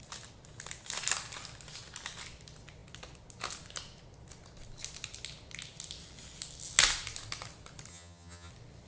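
Irregular crinkling and rustling of trading-card packs and thin plastic penny sleeves being handled, with one sharper, louder crackle about three-quarters of the way through.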